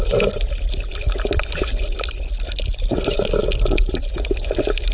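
Water bubbling and gurgling, with many small irregular pops over a steady low rumble.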